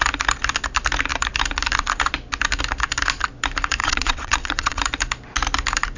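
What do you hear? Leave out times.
Continuous fast typing on a TADA68 mechanical keyboard with 68 g Outemu Sky tactile switches in a wooden case: a dense run of key clicks and clacks. Part of it is the switches stock, unlubed, and part with them lubed.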